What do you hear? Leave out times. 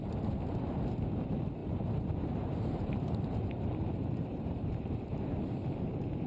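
Loud wind and riding rumble buffeting the camera microphone on a moving mountain bike, with a few faint clicks and rattles.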